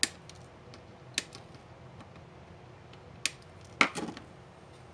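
Flush cutters snipping the soldered capacitor leads off a small circuit board: four sharp clicks spread over a few seconds, the loudest about four seconds in with a brief clatter after it.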